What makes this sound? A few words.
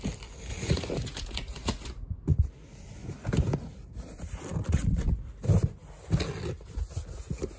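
plastic bag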